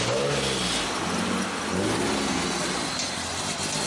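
A car engine revving twice, its pitch rising and falling back, once early and again about two seconds in, over general background noise.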